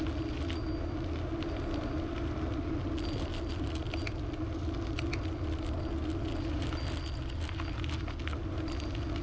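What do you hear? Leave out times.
Wind rushing over the microphone and the rumble of bicycle tyres rolling along, steady throughout, with scattered light clicks and rattles.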